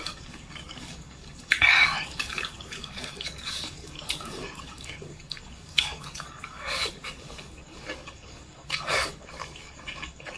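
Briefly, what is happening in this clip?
Close-up wet chewing and lip-smacking of a person eating fried chicken and rice with the fingers, with many sharp wet clicks and a few louder bursts.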